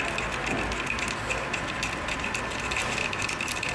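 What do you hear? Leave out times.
Scattered light metallic clicks and small rattles as fingers loosen the nuts on the threaded metal barrel of a 3D printer's auto bed leveling sensor and work it out of its bracket. A faint steady high tone runs underneath.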